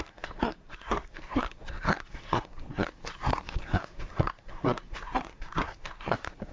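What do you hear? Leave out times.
Crushed ice being chewed and crunched between the teeth.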